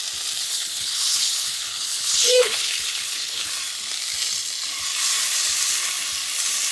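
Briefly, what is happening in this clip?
Chicken breast sizzling in a nonstick frying pan, a steady high hiss. A few short knocks and clicks come from the pan and a fork being handled.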